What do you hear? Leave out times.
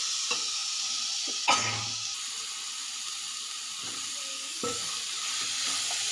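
Chopped flat beans (chikkudu kaaya) and green chillies sizzling in hot oil in an aluminium pot, stirred with a wooden spatula that scrapes and taps the pot in quick irregular strokes.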